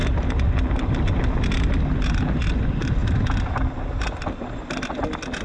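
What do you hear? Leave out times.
Mountain bike being ridden over a dirt trail: the tyres on the ground and the bike rattling and clicking over bumps, with a steady low wind rumble on the camera microphone.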